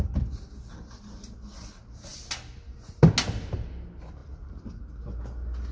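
A few knocks and plastic clicks as a truck cab door's interior trim panel is pressed and tapped into its clips, the loudest knock about three seconds in.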